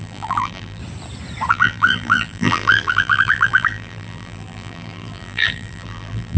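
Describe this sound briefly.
A bird calling.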